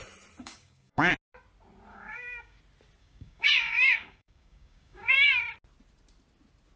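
Cats hissing and crying: a hiss near the start and a short, loud, sharp cry, then a second cat gives two loud, wavering meows about three and a half and five seconds in.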